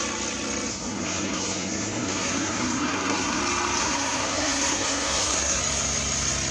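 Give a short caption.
Mini ultralight trike's Briggs & Stratton engine and propeller running at a steady pitch.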